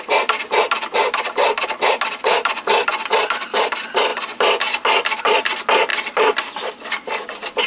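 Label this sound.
wood scraping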